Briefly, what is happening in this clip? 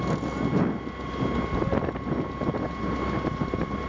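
Aerial platform fire truck running its engine and pump, with a steady high whine over a rough mechanical rumble.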